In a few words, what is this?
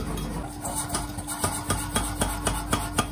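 hammer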